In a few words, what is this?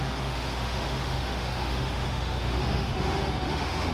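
tractor engine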